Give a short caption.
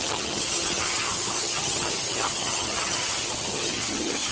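Hose spray nozzle jetting water onto a fibreglass boat deck, a steady hiss of spray while dust is being washed off.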